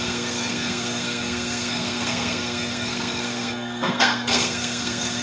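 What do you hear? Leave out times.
Tormek T8 water-cooled sharpener running with a steady motor hum while its slow grindstone grinds a skew chisel held in a jig.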